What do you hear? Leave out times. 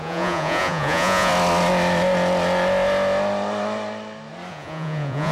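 Peugeot 205 rally cars driven flat out on a stage, engines revving hard and falling back through gear changes as several cars pass in turn.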